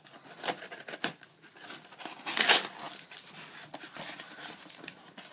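A taped cardboard parcel being cut and torn open by hand: rustling and crinkling of cardboard and packing tape, with one louder tearing rip a little past halfway.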